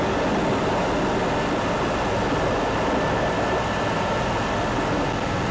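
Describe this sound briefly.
Helicopter engine and rotor noise, loud and steady.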